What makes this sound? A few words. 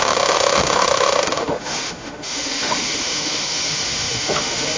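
fishing reel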